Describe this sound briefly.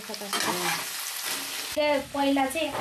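A spatula stirring sliced green mango in a hot frying pan, the pieces frying lightly in oil, with a few sharp scrapes and clicks against the pan. Wavering voice-like tones sound over the stirring in the background.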